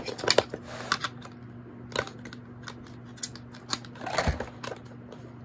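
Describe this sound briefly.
Irregular plastic clicks, taps and rattles from a pink plastic doll-playset piece being handled and fitted.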